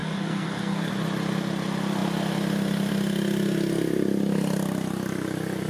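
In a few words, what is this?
vehicle engine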